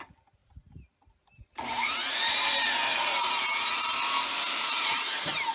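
Electric miter saw starting about one and a half seconds in, its motor spinning up and the blade cutting through a 4x4 wooden post, then the motor winding down near the end.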